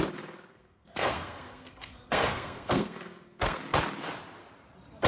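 Handgun shots fired in an irregular string, about eight in all, each a sharp report trailing off in echo.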